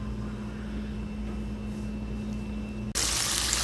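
A steady low hum, then about three seconds in a sudden cut to loud sizzling: breaded broast-style chicken pieces deep-frying in hot oil.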